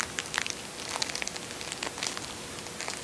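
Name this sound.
crinkling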